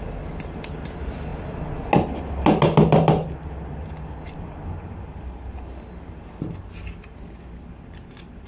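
Handling noise from a toy gel blaster and its gel-ball ammunition: a single sharp plastic click about two seconds in, then a quick run of about six clicks and taps, then only a few faint ticks.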